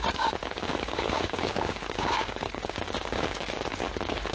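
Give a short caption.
Rain and water dripping in wet woodland: an irregular patter of drops.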